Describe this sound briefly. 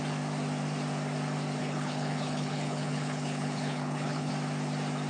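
Aquarium air pump humming steadily as it drives a sponge filter, with faint bubbling.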